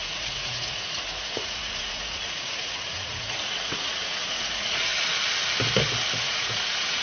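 Seasoned chicken pieces frying in a pan with a steady sizzling hiss that grows a little louder about halfway through, with a few soft knocks.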